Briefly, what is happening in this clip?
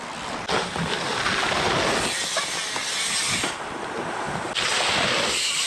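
Wind rushing over the microphone as a mountain bike is ridden at speed, rising and falling, with a few brief breaks.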